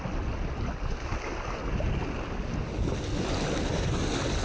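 Rough river water rushing and splashing around a kayak running a riffle, with wind buffeting the microphone.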